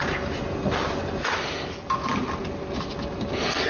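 Handling noise of a kitchen knife and small containers on a wooden cutting board: light scraping with a few sharp taps, the loudest about a second and a half and two and a quarter seconds in.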